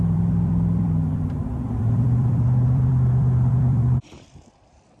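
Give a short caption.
Car engine and road drone heard inside the cabin at highway speed.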